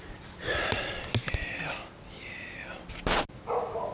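Camera handling noise as the camera is moved and turned: two sharp clicks about a second in, a louder rustling thump near the end, and faint low voice sounds in between.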